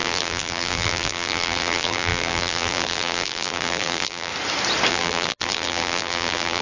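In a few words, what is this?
rain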